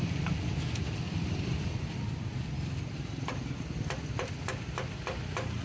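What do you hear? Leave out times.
Cleaver chopping roasted pork ribs on a thick wooden chopping block.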